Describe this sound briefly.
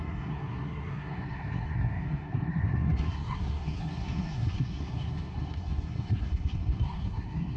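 International Harvester 1486 tractor's turbocharged six-cylinder diesel running steadily under load while pulling a six-row planter across a field. It is joined by faint, regular high ticks in the first part.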